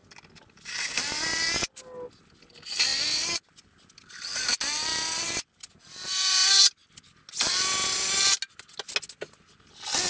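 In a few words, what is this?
cordless drill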